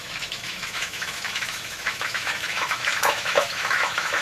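Hot oil crackling and sizzling around rice-wrapped shrimp rolls deep-frying in a pan, with a sharp click about three seconds in.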